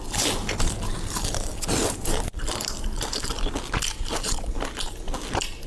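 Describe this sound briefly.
Biting into and chewing crisp round pastries with a crumb-coated rim: a dense run of sharp crunches and crackles, with wet mouth sounds between them.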